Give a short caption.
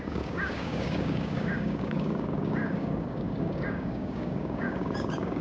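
Orange-and-white cat purring steadily while being stroked, over the light rustle of a hand rubbing its fur.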